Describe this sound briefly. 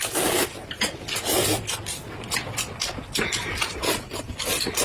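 Loud slurping of long sweet-potato-starch noodles in hot and sour broth.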